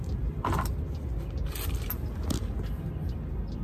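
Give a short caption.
Handling noise from a camera phone being moved and set down on asphalt.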